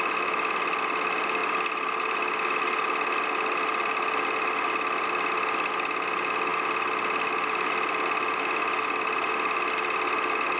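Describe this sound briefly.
Steady mechanical whirring and clatter of a home-movie film projector running.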